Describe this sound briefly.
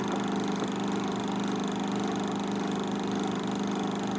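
Film projector running steadily, its motor and film mechanism giving an even mechanical whir while blank leader runs through and the soundtrack is silent.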